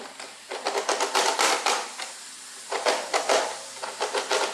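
Plastic clicks and rattles of a Nerf Modulus blaster being handled, in two runs of quick clicks: one about a second in and another about three seconds in.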